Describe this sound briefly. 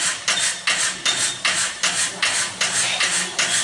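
Automatic pancake and spring roll wrapper machine running.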